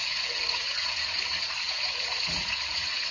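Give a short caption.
Steady, even rush of waterfall sound, the water noise kept on to stimulate a caged coleiro (double-collared seedeater) to sing.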